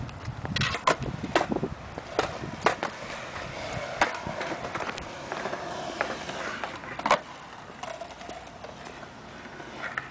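Skateboard wheels rolling on concrete, with a series of sharp clacks of the board striking the ground; the loudest clack comes near the end.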